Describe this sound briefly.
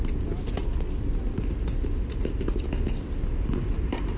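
Tennis rally on a hard court.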